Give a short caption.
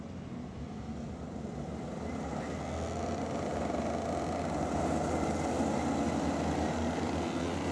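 A pack of two-stroke Rotax Max racing karts going past at speed, many engines revving at overlapping pitches that rise and fall. The sound builds, fades.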